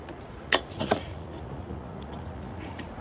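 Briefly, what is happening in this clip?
Small metal fittings clicking and clinking as a handle is bolted onto the plastic case of a portable fridge-freezer with a Torx driver.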